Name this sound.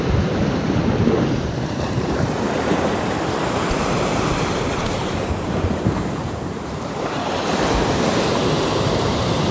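sea waves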